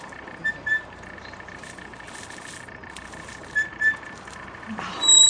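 Shepherd's whistle commands to a working sheepdog: two pairs of short, quick whistle notes, then a longer, louder, higher-pitched whistle near the end.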